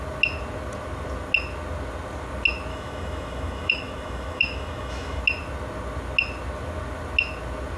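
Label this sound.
controller beep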